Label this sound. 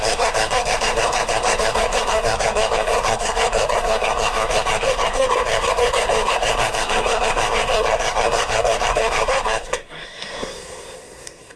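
sharpening plate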